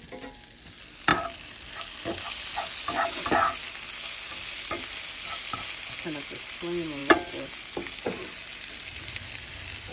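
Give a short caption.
Eggs being whisked in a bowl.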